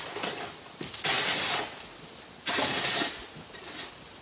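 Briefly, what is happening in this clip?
Hand tools digging and scraping at sandy rock.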